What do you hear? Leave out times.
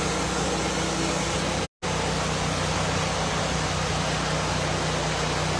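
Portable band sawmill running: a steady, loud engine-and-saw drone.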